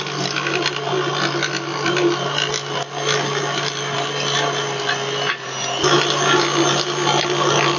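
KitchenAid stand mixer driving its meat grinder attachment, the motor humming steadily under load as meat is pushed through the auger and grinder plate, with a rough grinding noise over the hum. The hum dips briefly about five seconds in, then carries on.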